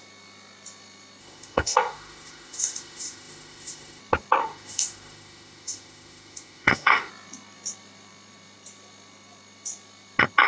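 Four pairs of sharp clicks a few seconds apart, with faint ticks between them, as chess moves are played on an online board in a blitz game: mouse clicks and the site's piece-move sounds.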